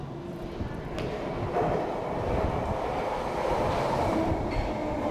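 London Underground tube train arriving from the tunnel into the platform, its rumble growing louder as it approaches. Near the end a low whine sets in and falls slightly as the train runs alongside the platform.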